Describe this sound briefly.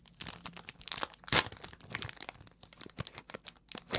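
Plastic wrapper of a Chiikawa trading card pack crinkling and tearing open by hand, in irregular bursts of crackling.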